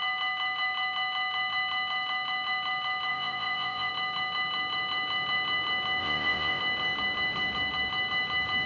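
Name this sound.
crossing bell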